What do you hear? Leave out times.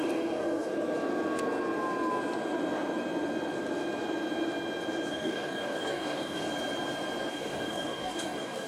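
Alstom Citadis tram running on street track, heard from inside near the front: a steady rumble of wheels on rail under the whine of the electric traction motors.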